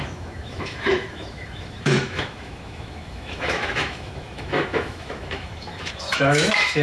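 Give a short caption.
Knocks and clicks as a motorcycle seat is fitted back in place.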